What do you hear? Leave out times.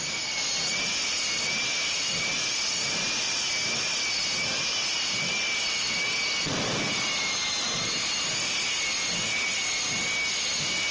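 F-4 Phantom jet engine on a Kenworth semi truck running at high power with the afterburner lit: a loud, steady roar with a high, slightly wavering whine on top. It swells briefly a few times.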